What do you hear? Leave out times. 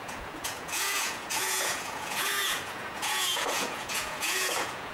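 Small hobby servo motors in a 3D-printed robotic hand's forearm whirring in short, repeated bursts as they drive the fingers.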